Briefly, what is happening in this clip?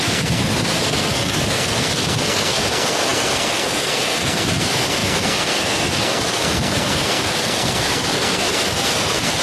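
Wind-driven lake waves breaking on a rocky shore, a steady wash of surf, with gusty wind buffeting the microphone as an uneven low rumble.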